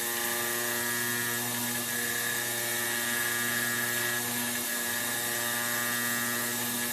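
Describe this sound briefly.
CNC cutter's router spindle running steadily as it mills E-flute corrugated board: a constant machine hum and whine.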